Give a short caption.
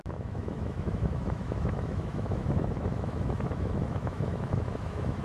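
Ride noise of a trolleybus running on battery power, heard from inside.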